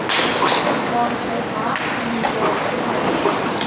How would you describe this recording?
Screen Golf Center, Banpo-dong, numerous practitioners hitting golf, 반포동 스크린 골프 연습장, 골프공 치는 소리